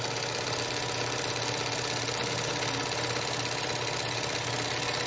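Early-1970s Bernina Record 830 sewing machine running steadily at speed, its motor humming under the rapid clatter of the needle and feed sewing a zigzag stitch along a folded fabric edge; it stops near the end.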